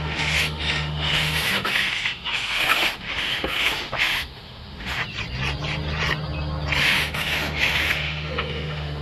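A steel hand finishing tool scraping along the top edge of freshly poured concrete in repeated strokes as the wall's edge is tooled. A low steady hum comes and goes behind it.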